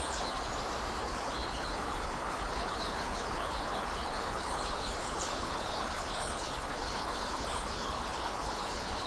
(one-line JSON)
{"title": "Berlin Buch, Deutschland - Erlenzeisige / Eurasian siskin", "date": "2022-01-23 13:29:00", "description": "(Sony PCM D50)", "latitude": "52.63", "longitude": "13.46", "altitude": "51", "timezone": "Europe/Berlin"}